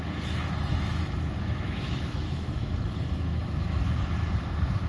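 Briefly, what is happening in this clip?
Steady drone of a Claas Jaguar 960 forage harvester and the tractor alongside it, chopping maize some distance off, mixed with wind rumbling on the microphone.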